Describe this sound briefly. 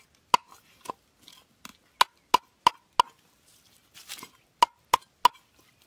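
A large knife striking a wooden chopping board over and over while a whole fish is scaled and cut: sharp knocks in quick groups of two to four, each ringing briefly. Between them come a few short stretches of softer scraping.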